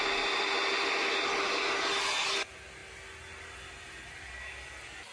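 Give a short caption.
Hand-held hair dryer running steadily: a rush of air with a constant motor tone.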